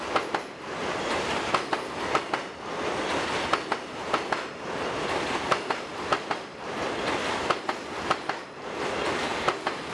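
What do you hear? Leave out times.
Freight train hauled by a JNR Class EF81 electric locomotive passing close by on a steel truss bridge, growing louder as it approaches.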